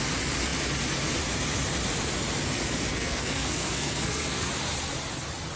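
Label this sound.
waterfall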